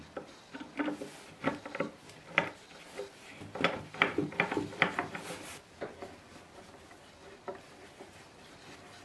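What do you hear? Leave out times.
A hand screwdriver backing screws out of an ash-veneer chipboard cabinet as it is taken apart. Scattered knocks and clicks of tool and wood.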